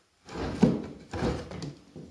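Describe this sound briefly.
Scattered metal clunks, knocks and scrapes as a snowmobile's exhaust silencer is worked loose and moved aside from the engine, each a short separate bump or scrape with quiet gaps between.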